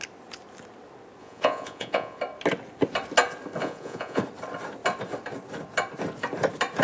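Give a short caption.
Hand ratchet wrench clicking in several quick runs, with metal clinks, as the crossmember bolts are run in.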